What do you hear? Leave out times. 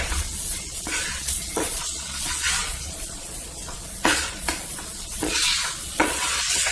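Wooden spatula stirring and scraping lemon pieces coated in masala and crushed peanuts around a nonstick pan in uneven strokes, over a light sizzle of hot oil.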